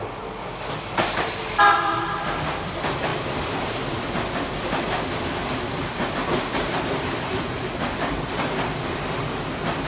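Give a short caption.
Odakyu commuter train running through the station at speed without stopping.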